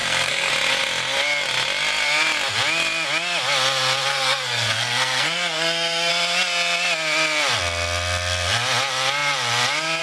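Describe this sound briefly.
Stihl MS 881 Magnum chainsaw, a 121.6 cc two-stroke, running at high revs while cutting through big logs during its break-in; the engine note wavers as the chain loads up in the wood.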